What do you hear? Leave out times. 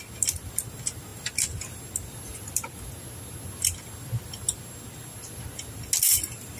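Small metal clicks and taps from jewellery pliers handling little metal rings while a dangle is attached. They come sparsely.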